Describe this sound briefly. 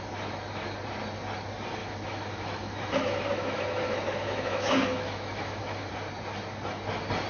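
Milling machine running.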